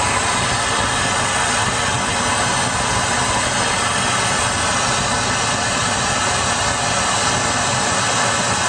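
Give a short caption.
Steady test noise played loud through the Volvo's built-in car audio system for a cabin frequency-response measurement.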